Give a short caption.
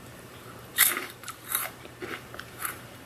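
A person biting and chewing a crisp dried okra snack.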